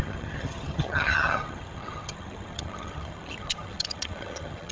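Climbing gear at a bolted chain anchor: from about two seconds in, a scatter of sharp, light metal clicks and clinks as the rope and carabiners are worked on the anchor chains. About a second in there is a thump and a short rush of noise.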